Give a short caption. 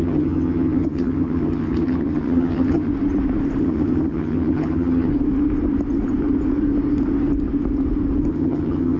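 Steady wind rush and low rumble on the microphone of a camera carried on a moving bicycle, with a constant low hum underneath.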